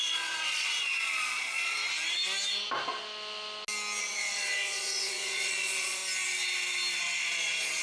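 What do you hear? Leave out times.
Combination woodworking machine cutting a wooden board on its jointer and table saw, with a high cutting noise over the motor's hum. The hum drops in pitch each time a cut loads the motor and rises again as it frees up.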